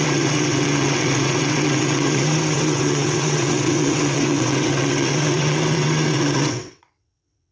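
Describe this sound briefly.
Countertop blender grinding demerara sugar to make it finer.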